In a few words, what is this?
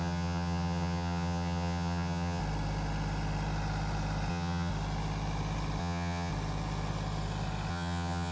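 tractor engine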